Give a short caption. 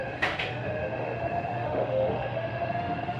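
Taipei Metro train heard from inside the car.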